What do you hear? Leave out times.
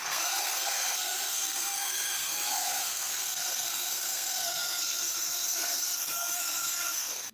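Corded electric pole chainsaw cutting into a tree limb. The motor pitch sags as the chain bites.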